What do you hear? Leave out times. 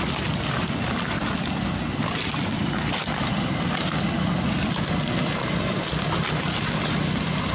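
Steady outdoor background noise with a low, even hum like a distant engine, and scattered soft crackles of dry leaves as the macaques shift about on the leaf litter.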